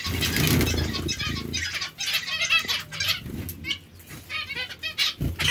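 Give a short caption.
Zebra finches bathing and drinking at a metal water bowl: irregular small splashes and quick wing fluttering, with the birds' chirping calls running through.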